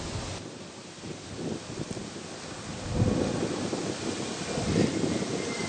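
Pear-tree leaves and branches rustling as they are pushed aside, with low rumbling buffets on the microphone that swell about one and a half, three and four and a half seconds in.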